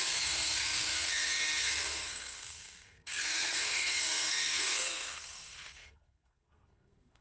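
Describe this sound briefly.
Handheld electric drill boring into a small piece of wood in two runs.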